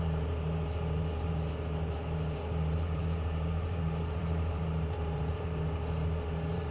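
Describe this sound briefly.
Grimme GZ potato harvester at work behind a Case 5150 Pro tractor: a loud, steady drone of the tractor engine and the harvester's driven webs and elevator, with a fast, even pulsing.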